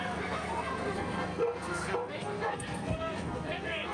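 Dog yipping and barking in short, excited calls, over crowd chatter.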